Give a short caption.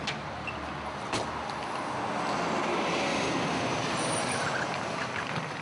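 A car passing along the street.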